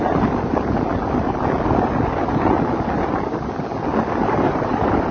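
Steady rushing noise, strongest in the low end, like wind on the microphone.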